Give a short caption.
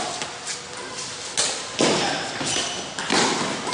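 Badminton rackets striking a shuttlecock in a rally.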